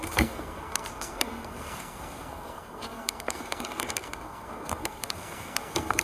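Irregular light clicks and taps, about a dozen scattered through, over a faint steady hiss.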